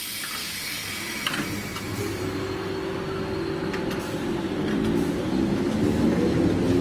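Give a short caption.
Great Northern Class 313 electric multiple unit pulling away from the platform, its traction motors whining up in pitch as it gathers speed over a rumble of wheels on rail, growing louder.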